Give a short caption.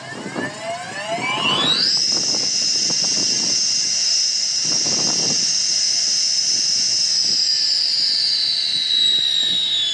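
Cedima CTS 56 wet stone-cutting table saw with its diamond blade spinning.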